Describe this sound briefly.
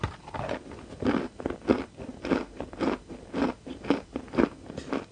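Close-miked crunching of dry chalk being chewed.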